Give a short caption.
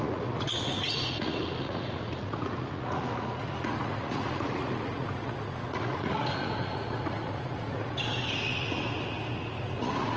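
Tennis rally on an indoor hard court: sharp pops of racket strikes and ball bounces at irregular intervals, over a steady low hum in the hall.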